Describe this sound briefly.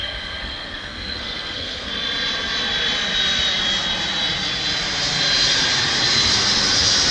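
Jet airliner on approach to land flying overhead.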